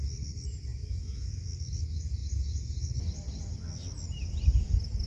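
Insects chirping in a steady, high, pulsing trill, over a low rumble, with a few faint bird chirps about four seconds in.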